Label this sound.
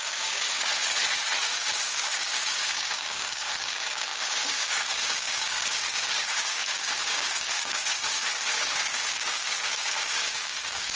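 frying steak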